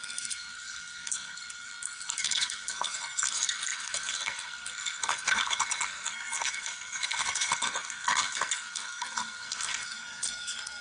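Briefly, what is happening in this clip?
Soldering iron tip scraping and tapping on the solder joints of a small circuit board while desoldering.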